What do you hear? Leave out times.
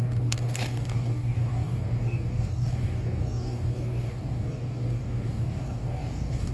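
Steady low hum of supermarket freezer-case refrigeration.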